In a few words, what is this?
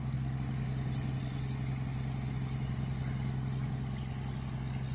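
boat engine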